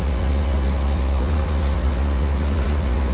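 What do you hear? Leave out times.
A steady low hum at an unchanging level, with a few faint clicks of handling.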